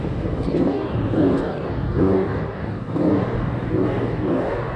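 A small vehicle engine revving up and falling back in repeated surges, about one a second.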